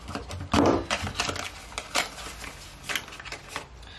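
Small clicks and knocks of cosmetic packaging being handled and set down, with light rustling between; the loudest knock comes about a second in.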